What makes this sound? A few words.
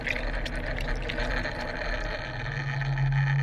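underwater boat engine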